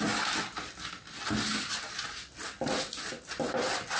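Silicone pastry brush spreading butter over a metal baking tray: faint brushing and scraping, with a few short sharp strokes.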